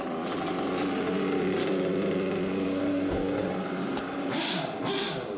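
Nitro RC buggy's small glow engine idling steadily, blipped to a quick high rev and dropping back twice at the start and twice near the end.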